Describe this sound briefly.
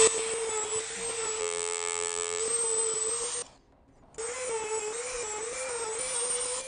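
Dremel 3000 rotary tool with a 100-grit sanding drum spinning up and grinding old epoxy repairs and gelcoat out of a fiberglass hull.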